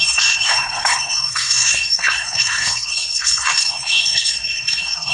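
Steady high-pitched drone of insects, with many short chirps and clicks scattered over it.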